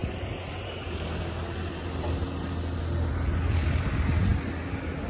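Tractor engine running, a steady low drone that swells about three and a half seconds in and then eases back.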